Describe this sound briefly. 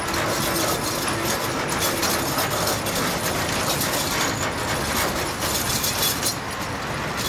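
15-inch gauge ride-on miniature train running along its track, heard from aboard a passenger car: a steady rumble and clatter of the cars on the rails.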